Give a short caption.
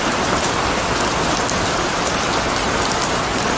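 Gentle rain falling steadily: an even hiss with scattered faint ticks of single drops.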